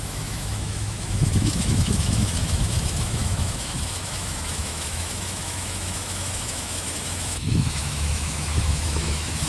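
Concrete mixer trailer's engine running steadily with a low hum under a haze of outdoor noise. It breaks off for an instant near eight seconds.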